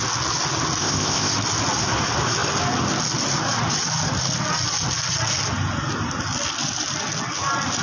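Steady street noise: vehicle engines running in traffic, with voices in the background.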